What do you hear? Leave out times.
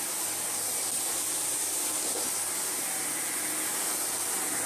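Sebo Automatic X1 upright vacuum cleaner running steadily on carpet.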